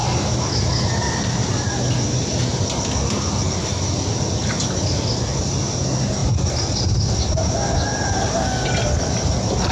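Steady high-pitched insect buzzing, with a rooster crowing faintly about seven and a half seconds in. A few soft knocks come a little before the crow.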